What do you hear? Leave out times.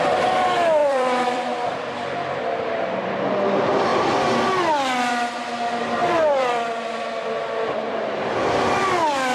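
2017 Formula 1 cars' turbocharged V6 hybrid engines passing one after another at speed, about five pass-bys. Each engine note drops sharply in pitch as the car goes by, with the next car's note already rising in behind it.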